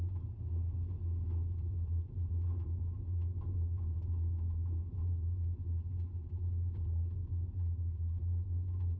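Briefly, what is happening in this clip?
A steady low rumble with faint, scattered ticks over it.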